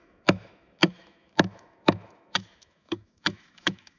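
Wooden baton hammering the spine of a TOPS Brothers of Bushcraft fixed-blade knife, driving it down through a small log to split it for kindling. A steady run of sharp wooden knocks, about two a second, coming quicker near the end.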